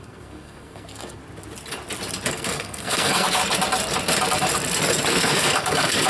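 A sharp click at the start, then the Evolution Rage 5-S table saw rolling on its folding wheeled stand over stone paving slabs. From about three seconds in, the wheels and the metal frame rattle loudly.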